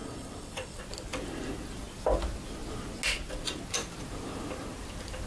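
A handful of light metallic clicks and taps from long nose pliers, a small screwdriver and a bike's hydraulic disc brake caliper pad pin being handled while the pads are removed. There is a duller knock about two seconds in and the sharpest click about a second later.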